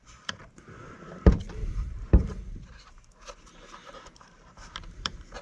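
Motor wire bullet connectors being pushed into an RC speed controller: small clicks and rustling of wires, with two dull thumps about a second apart, near the start.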